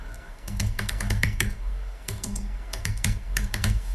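Typing on a computer keyboard: quick runs of key clicks as a name is typed in.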